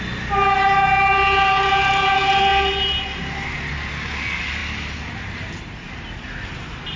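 A horn sounds one long steady note for about three seconds, over the steady noise of city street traffic. Fainter short high tones follow near the end.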